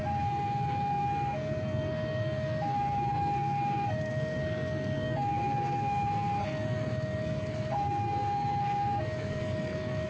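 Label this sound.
level crossing alarm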